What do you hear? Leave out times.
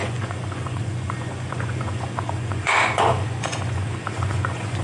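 Eggplant wedges tipped from a plate into a pan of simmering soup.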